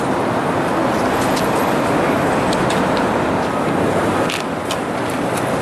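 Steady city street traffic noise, a dense wash of passing cars and other vehicles, with a few brief sharp ticks or clicks over it.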